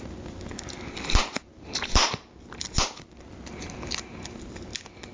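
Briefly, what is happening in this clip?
Bubblegum popping and snapping at the mouth. Loud sharp pops come mostly in quick pairs.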